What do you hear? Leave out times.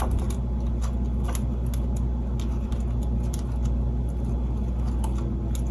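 A chinchilla gnawing and shredding a woven apple-wood chew toy: quick, irregular crunching clicks of its teeth on the dry wood.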